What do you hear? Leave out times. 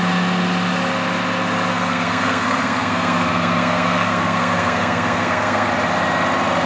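Case tractor engine running steadily under load while pulling a disc mower-conditioner, loud and close.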